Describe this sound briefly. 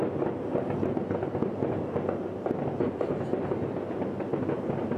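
Aerial firework shells bursting in a fireworks finale barrage: a dense, continuous rumble of overlapping bangs and crackles without a pause.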